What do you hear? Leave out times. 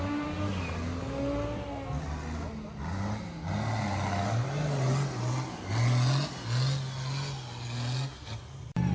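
Off-road 4x4's engine revving hard, its pitch climbing and dropping with the throttle.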